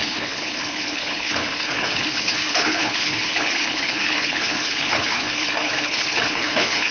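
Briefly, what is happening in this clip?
Chicken pieces deep-frying in hot oil in a wok.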